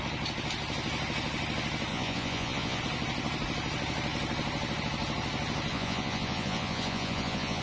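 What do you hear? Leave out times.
Sawmill machinery running steadily, not cutting: an even drone with a low, constant hum.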